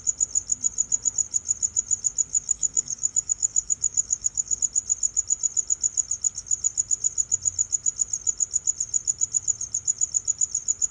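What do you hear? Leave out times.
A cricket chirping: one high, steady chirp repeated in a fast, even rhythm without a break.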